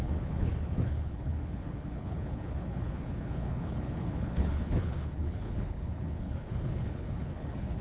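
Cabin noise inside a New Flyer XDE60 diesel-electric hybrid articulated bus under way: a steady low rumble of drivetrain and road noise, with a few brief knocks, the loudest about four and a half seconds in.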